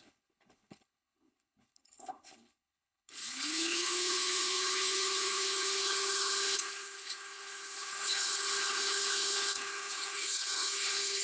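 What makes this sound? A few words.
rotary tool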